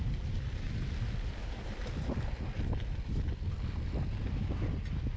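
Wind buffeting the microphone of a camera on a moving mountain bike, over the rumble of knobby tyres rolling on a rough grass-and-dirt trail, with a few knocks from the bike over bumps.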